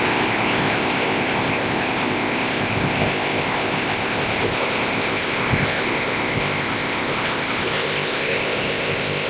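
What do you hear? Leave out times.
River in flood, muddy water rushing over a weir and churning downstream: a steady, unbroken rush of water.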